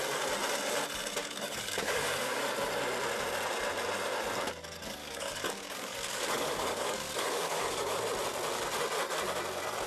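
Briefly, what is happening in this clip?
Battery-powered toy ambulance's small electric motor and gears whirring continuously, its plastic wheels rumbling on the wooden ramp as it drives up the slope.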